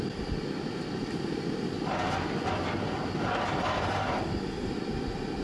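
Coleman two-burner propane camp stove just lit and burning: a steady low rush from the burner, with two louder hissing whooshes about two and three and a half seconds in.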